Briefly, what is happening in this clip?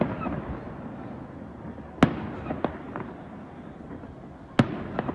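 Aerial firework shells bursting.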